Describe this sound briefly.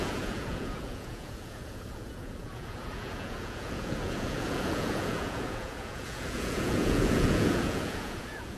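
Small shore-break waves breaking and washing up a sandy beach.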